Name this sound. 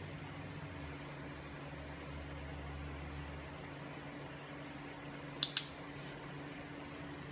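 clicker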